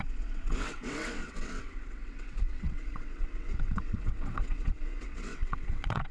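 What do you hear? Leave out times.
Yamaha YZ250 two-stroke dirt bike engine being ridden on a rough trail, its pitch rising and falling again and again with throttle on and off. Frequent clatter and knocks from the bike on the uneven ground.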